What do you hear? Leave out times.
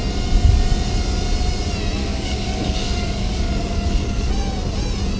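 SPC Maker 90X micro racing quadcopter's motors buzzing in a high whine that rises and falls as the throttle changes, over a low rumbling background.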